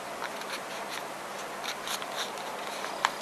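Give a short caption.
A square sheet of origami paper being folded and creased by fingers: faint, irregular rustles, scratches and light taps of paper against paper and the table.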